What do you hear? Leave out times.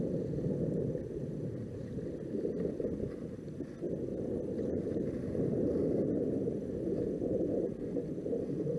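Muffled, uneven rumble of wind and small waves around a drifting plastic fishing kayak on choppy water.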